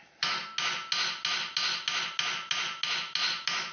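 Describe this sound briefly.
Hand hammer striking a red-hot bent steel bar on an anvil to square up an upset right-angle corner.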